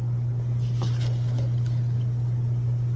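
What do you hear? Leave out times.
A steady low hum.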